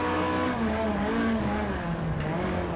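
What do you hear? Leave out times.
Rear-wheel-drive Ford Escort rally car's engine, heard from inside the cabin under hard driving.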